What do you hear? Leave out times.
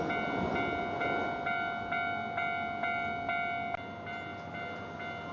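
Japanese railway level-crossing warning bell ringing steadily while Keihan Main Line electric trains pass, their wheels rumbling and clattering over the rails.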